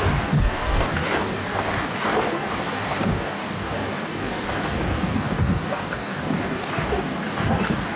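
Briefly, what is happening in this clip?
Kayak being paddled down a shallow river: running water washing and lapping against the hull, with the dip and splash of double-bladed paddle strokes and a few sharper splashes now and then.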